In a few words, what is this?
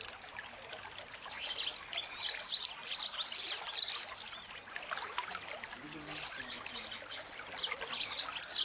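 songbird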